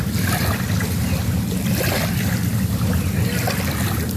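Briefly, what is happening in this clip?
Small waves lapping and splashing at the shoreline over a steady low rumble of wind on the microphone.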